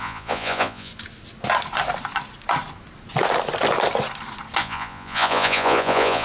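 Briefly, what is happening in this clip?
Hard plastic parts of a coffee pod carousel clicking, knocking and scraping as they are handled and fitted together.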